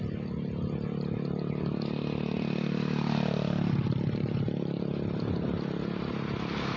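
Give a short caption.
A motor vehicle engine running steadily with wind noise on the microphone.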